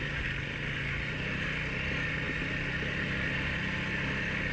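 Honda ATV engine running steadily as the quad rides up a rocky slope, its pitch rising slightly about one and a half seconds in.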